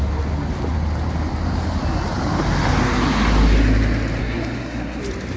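A car passing on the street, its engine and tyre noise swelling to a peak a little past halfway and then fading away.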